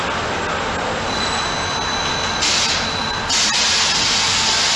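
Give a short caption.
Sheet loading cell of an Amada Vipros 358 King turret punch press with LKI loader running: a loud, steady machine hum and noise.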